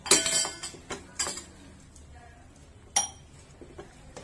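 Metal spoon clinking against a cooking pan while stirring a thick curry: a handful of sharp clinks. The loudest, about a quarter second in, rings briefly, and others fall about a second in, near a second and a half, and just past three seconds.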